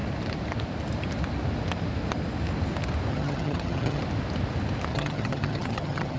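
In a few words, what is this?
beer can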